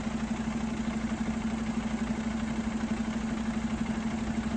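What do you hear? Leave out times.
2022 Cummins X15 inline-six diesel engine idling steadily, heard from beside its open engine bay: an even drone with one strong steady hum.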